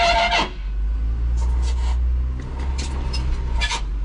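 Jeep Wrangler Rubicon's engine and drivetrain heard from inside the cabin as a steady low rumble while the Jeep crawls slowly over a rock ledge. There is a short burst of voice near the start, and a few scattered knocks and clicks in the second half.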